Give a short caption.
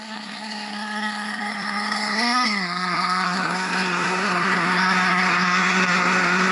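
Small nitro glow engine of an RC monster truck.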